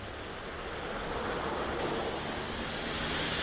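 Street traffic noise, then a van coming close and passing: its engine and tyre noise swell toward the end over a steady wash of road noise.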